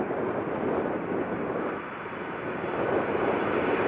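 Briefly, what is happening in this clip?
Jet airliner engines growing louder, with a whine of several tones that slowly fall in pitch.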